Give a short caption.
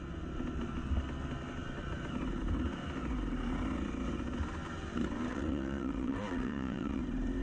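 Dirt bike engine running under changing throttle, its pitch rising and falling again and again as it revs up and backs off.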